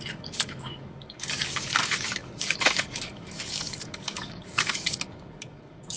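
Potato chips crunching as they are chewed close to the microphone, in a few clusters of crisp crackles with quieter gaps between.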